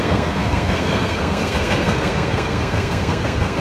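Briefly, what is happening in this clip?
Freight cars of a long mixed train, covered hoppers and tank cars, rolling past on steel wheels, giving a steady, unbroken noise of wheels on rail.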